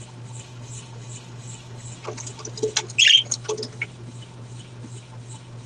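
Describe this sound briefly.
Pet budgerigars (parakeets) chirping in their cage.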